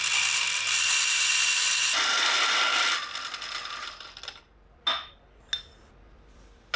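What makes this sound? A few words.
power tool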